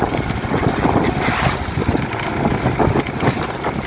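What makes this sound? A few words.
boat hull splashing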